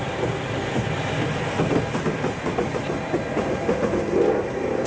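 Bombardier Traxx class 187 Last Mile locomotive rolling past close by, its wheels clicking and knocking over the track with a steady rumble that swells briefly about four seconds in.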